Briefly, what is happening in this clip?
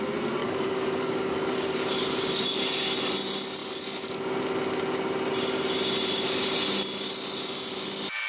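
A wood lathe spins up with a rising hum, and a bowl gouge cuts into a spinning, unopened pine cone, hollowing its inside.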